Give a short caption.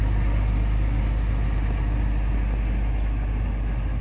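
Mercedes-Benz Unimog truck's diesel engine running low and steady as it drives slowly through floodwater.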